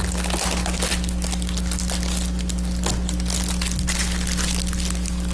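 Plastic shrink wrap crinkling and crackling as it is worked and torn off by hand, in irregular rustles and small snaps, the sharpest about half a second in; the wrap is clinging and will not come off easily.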